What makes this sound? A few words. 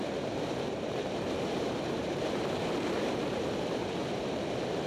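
wind noise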